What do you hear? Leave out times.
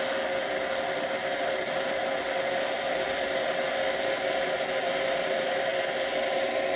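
Oxy-fuel torch flame running steadily into a ceramic melting dish, heating it to melt the glaze: a continuous even hiss with a steady tone underneath.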